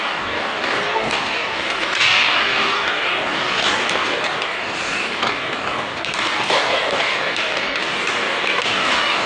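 Ice hockey play: a dozen or so sharp clacks of sticks and puck, scattered irregularly, over a steady arena noise of skates and distant voices.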